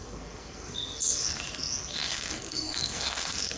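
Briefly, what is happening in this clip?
Forest ambience.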